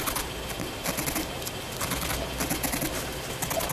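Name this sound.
felting needle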